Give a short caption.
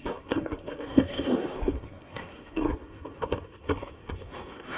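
Blister-carded Hot Wheels cars being shuffled and pulled out of a cardboard case.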